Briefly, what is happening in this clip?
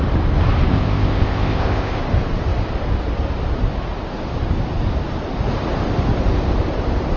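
Ocean surf washing up on a beach, with wind buffeting the microphone in an uneven low rumble.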